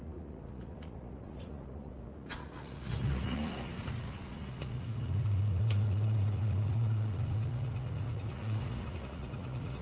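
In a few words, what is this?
car engine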